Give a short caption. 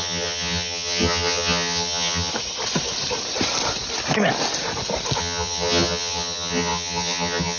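Footsteps and leaves rustling as a person and a leashed dog walk through low, leafy ground cover, with a few short, sharper sounds scattered through.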